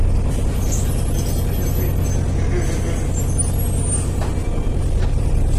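Heuliez GX 127L city bus's diesel engine running steadily at idle, a deep low rumble heard from inside the passenger cabin while the bus stands still.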